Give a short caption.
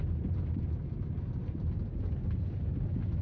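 Car driving over a rough, gravelly road under repair, heard from inside the cabin: a steady low rumble with a few light knocks.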